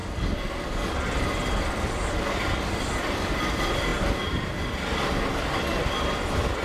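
Steady rumbling clatter of a passenger wagon rolling along the road behind a steam traction engine, its wheels and frame rattling, with a faint high squeal now and then.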